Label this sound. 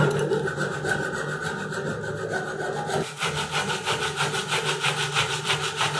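saw and sandpaper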